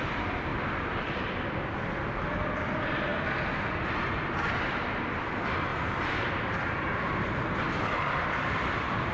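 Ice hockey game noise in a rink: a steady scraping hiss of skates on ice, broken by several sharp knocks of sticks and puck.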